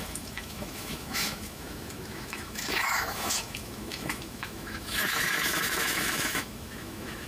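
A small dog chewing and mouthing a cloth item, with faint crunching clicks and a couple of breathy rustling bursts, the longer one about four and a half seconds in.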